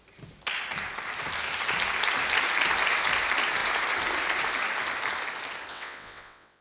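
Audience applauding. The clapping starts suddenly about half a second in, holds steady, then fades away near the end.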